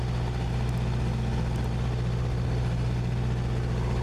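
Fast rescue boat's engine running steadily underway, a constant low hum, with the rush of water churned up in its wake.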